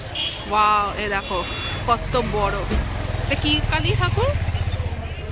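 Busy street sounds: people talking, with a motor vehicle's engine running close by as a low rumble that grows stronger about one and a half seconds in.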